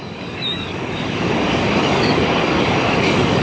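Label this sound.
birds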